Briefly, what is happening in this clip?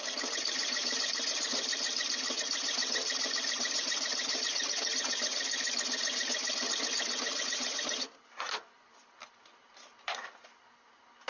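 Hacksaw cutting through the steel barrel of a Norinco Type 56 SKS in steady rasping strokes.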